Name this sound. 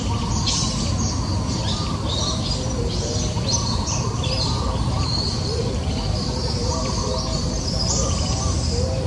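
bird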